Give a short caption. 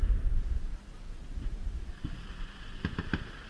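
Fireworks display.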